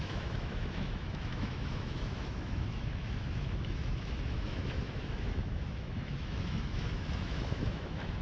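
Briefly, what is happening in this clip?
Steady wind rumbling on the microphone over the rush of waves.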